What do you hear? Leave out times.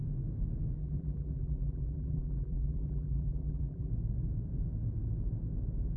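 A car driving at road speed, heard from inside the cabin: a steady low rumble of engine and tyres.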